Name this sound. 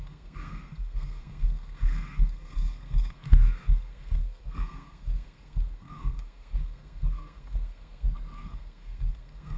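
footsteps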